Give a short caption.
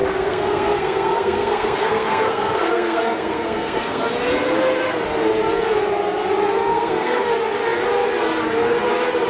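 A pack of winged sprint cars racing: several engines running together, their pitches overlapping and rising and falling continuously as the cars lap.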